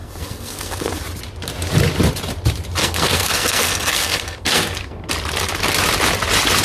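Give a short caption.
Plastic packaging crinkling and rustling as products are unpacked by hand, with sharp taps and knocks of items being handled.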